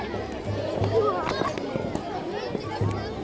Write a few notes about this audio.
Into the Steiner school, people are celebrating the Saint John's Eve fire. Extremely important moment in 3:30 mn, very young children jump over the fire, in aim to burn some bad moments or their life, it's a precious gesture of purification.